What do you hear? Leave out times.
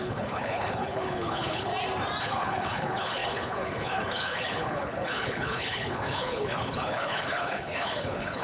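Basketball game in a large hall: the ball dribbling and bouncing on a plastic tile court, with players and spectators calling out and chattering throughout.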